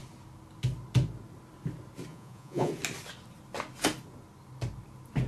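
Playing cards being flipped face up and laid down on a felt table: a scattered series of about nine short, sharp snaps and clicks.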